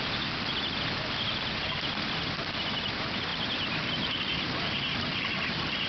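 Little blue penguin (kororā) chicks peeping from the nest box: rapid strings of short, high cheeps that grow denser toward the end, over a steady hiss. These are the calls that show chicks have hatched in the burrow.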